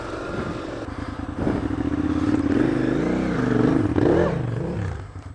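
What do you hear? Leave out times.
KTM adventure motorcycle engines running and revving at low speed over rough trail, with knocks and clatter from the bikes.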